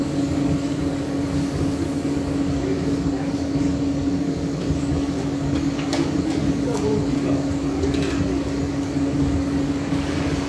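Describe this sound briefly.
Steady machine hum in a working bakery, holding one fixed pitch throughout, with a few sharp knocks and clatter from tools and trays.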